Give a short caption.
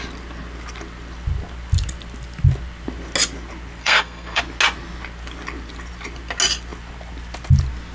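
Close-miked eating sounds: scattered sharp clicks and taps of a spoon and fingers on a metal sheet tray as a crunchy fried birria taco is handled, with dull thuds of chewing.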